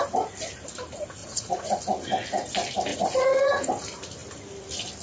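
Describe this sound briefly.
Chicken clucking faintly.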